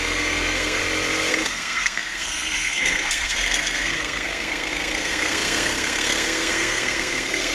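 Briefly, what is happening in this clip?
Hire kart's Honda engine heard on board, revving up along the straights and falling back when the throttle is lifted for corners, several times over. Kart tyres squeal on the smooth indoor concrete through the turns.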